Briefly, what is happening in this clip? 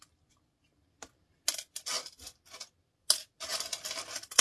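Small plastic-and-metal microwave micro switches being handled. Several short runs of clicking and clattering, with single sharp clicks in between.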